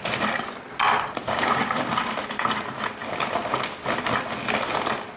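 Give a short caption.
Diced frozen beef sizzling on a hot, oiled griddle pan as more cubes are laid in by hand. A few sharp clicks stand out over the steady hiss.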